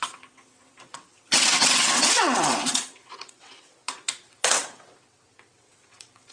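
Pneumatic impact wrench rattling a differential carrier bolt loose for about a second and a half, its air motor winding down with a falling whine, then a second short burst a couple of seconds later. Light metallic clinks of loose bolts in between.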